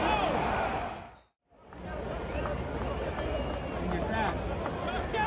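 Stadium crowd noise at a football game: many voices shouting and talking at once. The sound fades out briefly about a second in at an edit, then comes back as a steady crowd murmur with scattered voices.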